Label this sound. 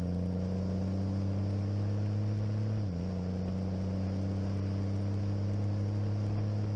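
tractor engine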